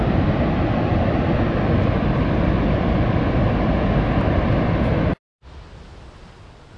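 Large waterfall pouring into its plunge pool: a loud, steady rush of falling water. It cuts off abruptly about two-thirds of the way through and, after a split-second gap, gives way to a much quieter, duller rush of water.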